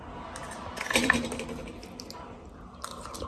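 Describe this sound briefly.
Eating kulfi ice cream from a small paper cup with a spoon: scattered spoon clicks and scrapes against the cup, and wet mouth and chewing sounds.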